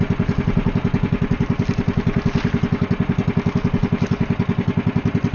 Sound effects > Vehicles
250814 174855 PH Bangka
Bangka (take 2). In the Philippines, Bangka is a small outrigger boat used by people for fishing Here, I’m travelling in one of these small boats with a young cute girl (7 years old) who’s sitting in front of me and laughing some times when the waves splash on the boat, while her father is driving on the back. Please note that I pointed the recorder to the right outrigger of the bangka, so that one can hear the water on it, while the little girl on the front faces to the left microphone, and her father and the motor of the boat face to the right mic. At the end of the recording (#3:58), as we’re approaching the shore, the man turns off the engine and says in Tagalog language : ‘’There are big waves over there.’’. Recorded in August 2025 with a Zoom H5studio (built-in XY microphones). Fade in/out applied in Audacity.